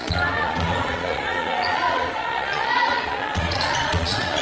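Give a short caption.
Sounds of a basketball game in a large echoing gym.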